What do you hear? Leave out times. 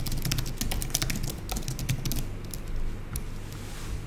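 Typing on a computer keyboard.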